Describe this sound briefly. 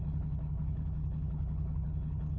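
A charter fishing boat's engine running steadily with a low, even drone.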